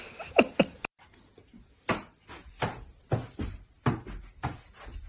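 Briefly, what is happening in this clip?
Toilet roll being juggled on feet and knees.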